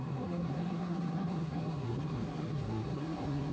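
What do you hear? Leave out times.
Cessna 421 Golden Eagle's twin piston engines running steadily, heard in the cockpit.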